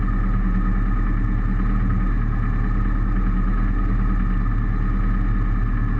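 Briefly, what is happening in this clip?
Rally car engine idling steadily, close up.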